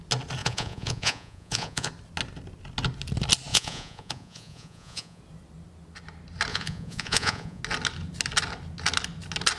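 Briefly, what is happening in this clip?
Small metal parts of an antique padlock's lever mechanism clicking and tapping as they are handled and fitted.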